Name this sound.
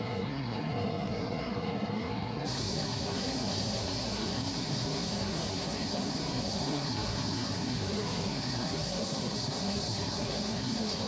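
spray gun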